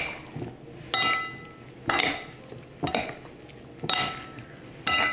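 A metal spoon stirring grated beetroot salad in a ceramic bowl, striking the side of the bowl about once a second. Each strike gives a sharp clink that rings briefly.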